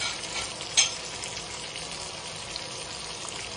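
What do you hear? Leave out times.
Spice-coated Lahori fish pieces sizzling steadily as they shallow-fry in hot oil in a non-stick pan.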